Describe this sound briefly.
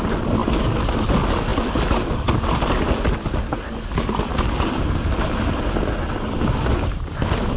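YT Jeffsy full-suspension mountain bike descending a rocky dirt trail: a steady rumble of tyres over dirt and rock, with the bike rattling over the bumps and wind buffeting the microphone.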